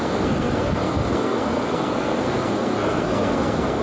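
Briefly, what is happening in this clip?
Heavy sea surf breaking over rocks and onto the shore: a steady, unbroken wash of noise.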